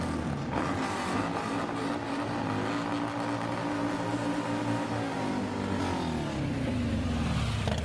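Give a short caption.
Sport motorcycle engine revving hard during stunt riding, its pitch climbing and dropping again and again as the throttle is worked.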